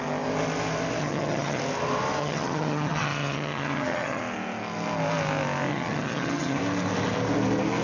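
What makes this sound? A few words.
race car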